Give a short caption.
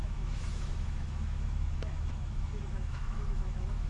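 Steady low rumble of a passenger train carriage interior, heard from inside the cabin.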